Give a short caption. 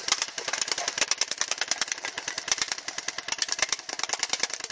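Airsoft Thompson M1A1 electric gun firing one long, unbroken full-auto burst: a rapid, even rattle of shots from the motor-driven gearbox as BBs knock down a pyramid of cans.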